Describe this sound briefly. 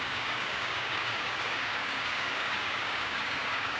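OO-scale model trains running on the layout: a steady rolling rumble and hiss with clickety-clack from the rail joints.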